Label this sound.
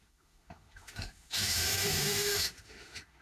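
cordless drill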